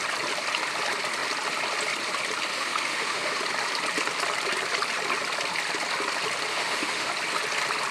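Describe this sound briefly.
Natural water cascade: water falling and running steadily, an even rushing splash with no pauses or changes.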